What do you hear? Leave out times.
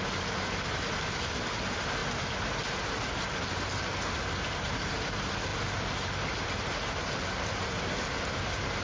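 A steady, even hiss throughout.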